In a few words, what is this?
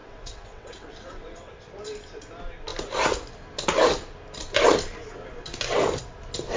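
plastic wrap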